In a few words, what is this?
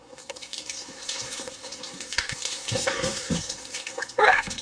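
water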